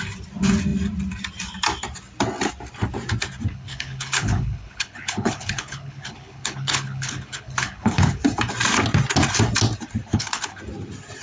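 Irregular plastic clicks and light knocks as hands push and slide the print-head carriage of an Epson XP-2100 inkjet printer, with a louder knock about eight seconds in.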